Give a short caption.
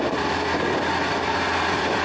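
Heavy excavation machinery working: a diesel engine running steadily while a backup alarm beeps at a steady pace.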